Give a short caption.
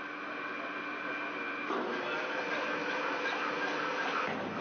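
Grape-handling machinery in a winery press house running steadily, a hum with several held tones, as grapes are fed into the press hopper.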